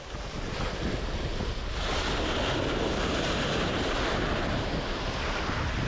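Wind buffeting the microphone over the wash of sea waves, with a surge of surf about one and a half seconds in.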